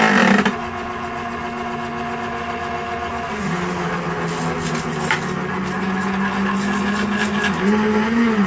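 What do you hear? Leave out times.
Goofoo Cube 3D printer running, its stepper motors whining as the print head moves. The pitch rises and falls with each move.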